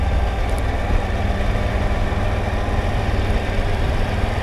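Triumph Tiger 900's three-cylinder engine running steadily, heard as an even low rumble with a steady hum.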